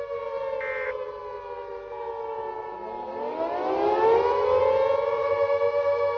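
Civil-defense air-raid siren wailing on a steady note that sags slightly in pitch, while a second siren tone winds up from low to full pitch about two and a half to four and a half seconds in. A short higher beep sounds about half a second in.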